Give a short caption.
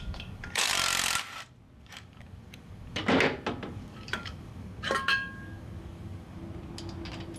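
Tools and metal parts clinking and clanking during the teardown of a Harley-Davidson Heritage Softail, in irregular sharp knocks.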